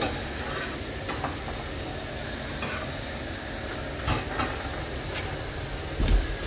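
Scattered light clicks and knocks of kitchen utensils and dishes over a faint steady background hiss, the loudest knock about three and a half seconds in and another near the end.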